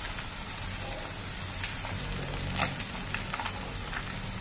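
Tomato and onion mixture sizzling steadily in a frying pan on low flame, with a few light clicks about three seconds in as eggs are cracked over the pan.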